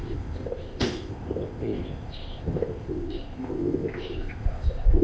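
Doves cooing in a run of short, low coos, with faint chirps of small birds above them and one sharp click about a second in.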